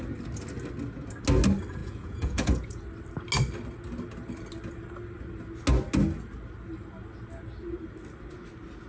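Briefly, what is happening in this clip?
A few sharp knocks and clunks of things handled in a stainless steel kitchen sink.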